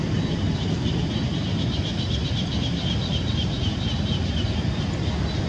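Outdoor ambience: a steady low rumble with a fast, high-pitched pulsing chirr of insects over it.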